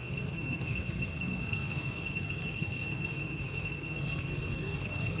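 Insects droning outdoors: a steady, unbroken high-pitched tone over a low background rumble.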